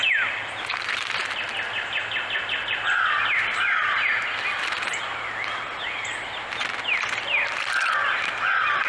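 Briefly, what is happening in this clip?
Carolina wrens calling in long, fast series of short repeated notes, punctuated by brief splashes as a wren bathes in the bird bath.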